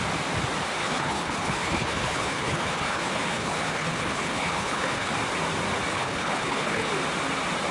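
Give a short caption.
Heavy rain and floodwater rushing through a street: a steady, loud, unbroken rush of water.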